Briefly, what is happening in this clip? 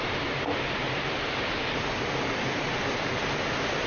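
Batter-coated banana pieces deep-frying in hot oil in a cast-iron kadai, a steady sizzle.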